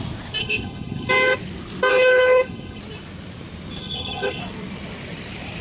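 Vehicle horns honking in queued road traffic: a short blast about one and a half seconds in, then a longer, louder one of about half a second, over a steady low rumble of traffic.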